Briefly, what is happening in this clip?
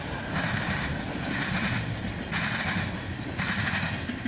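Freight cars of a CSX train rolling past at close range: a steady rumble of steel wheels on rail with a regular clickety-clack beat.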